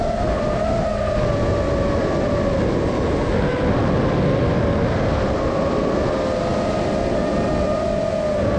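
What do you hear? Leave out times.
FPV quadcopter's motors and propellers whining steadily, the pitch drifting gently up and down with throttle, over a low rumble of air noise.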